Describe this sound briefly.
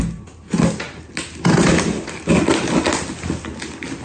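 A knife slitting packing tape on a cardboard box, with the box being handled and its flaps pulled.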